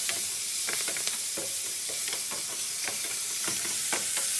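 Chopped tomatoes, onions and peppers sizzling in hot oil in a stainless steel frying pan, with many short sharp pops and clicks through the hiss. The oil is still hot from frying fish.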